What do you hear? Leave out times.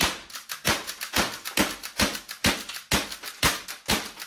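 T4E HDX 68 CO2 launcher firing, each shot a sharp pop, with hits on a wooden table target.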